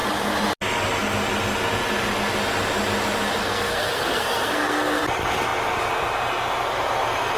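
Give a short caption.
Longer LK5 Pro FDM 3D printer running a print: a steady whir from its cooling fans, with stepper-motor tones that start and stop as the print head and bed move.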